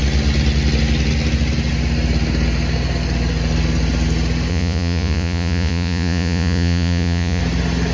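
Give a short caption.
Engine of a tracked rice carrier loaded with sacks of grain, running as it drives across the field.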